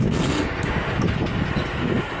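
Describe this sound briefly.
Wind buffeting the microphone.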